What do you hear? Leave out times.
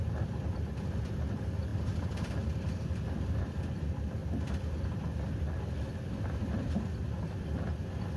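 A moving train heard from the front cab: a steady low rumble of the running train, with scattered clicks from the wheels on the rails.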